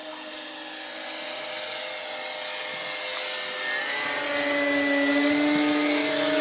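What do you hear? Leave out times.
Electric motors and propellers of E-flite Cessna 150 foam RC planes whining in flight, growing steadily louder as they come close overhead.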